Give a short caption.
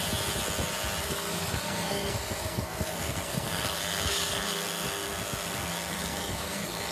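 A 2000 W continuous wave laser cleaner burning rust off a cast iron table saw top, with its beam scanning at 100 Hz: a steady crackling hiss from the surface over a constant machine hum.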